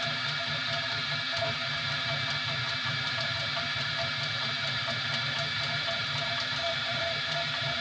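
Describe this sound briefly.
A 3D printer running a print: a steady hum with several held tones over it, unchanging.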